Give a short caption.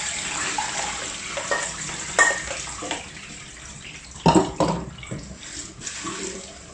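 Soaking water poured from a steel pan through a plastic colander into a stainless steel sink, splashing and draining away from a batch of drumstick leaves.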